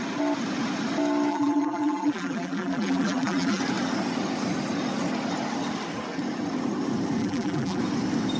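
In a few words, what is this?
miniature locomotive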